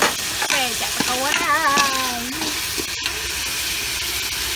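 A metal ladle clinking sharply against a steel cooking pot several times in the first two and a half seconds, over a steady hiss of the pot cooking on the fire.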